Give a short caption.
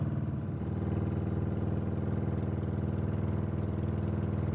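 Outrigger fishing boat's inboard engine running under way, a fast steady pulsing beat.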